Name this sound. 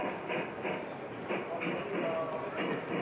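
model steam locomotive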